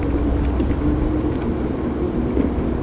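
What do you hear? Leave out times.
E-bike on the move.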